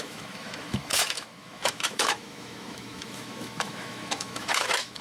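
Toy Nerf blasters firing and being primed: scattered sharp plastic clacks and pops, the loudest about a second in, with a few more near the end.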